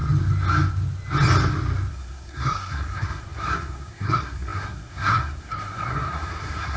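WLtoys A979 RC monster truck's small electric motor and gears whining in repeated short throttle bursts, settling into a steadier run near the end.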